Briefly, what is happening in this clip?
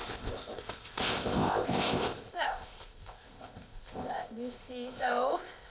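Packing tape pulled off a cardboard box.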